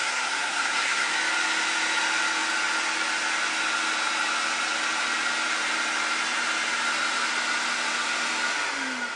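Onboard vacuum motor of a Desiderio Plus commercial steamer running steadily with a rushing noise and a hum. Near the end its pitch slides down and the sound fades as the motor winds down.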